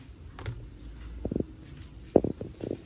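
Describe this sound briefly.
Handling noise from small plastic fiber-connector parts.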